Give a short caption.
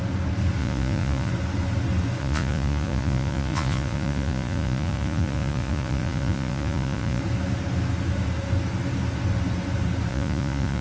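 Steady low hum of a commercial kitchen's ventilation running.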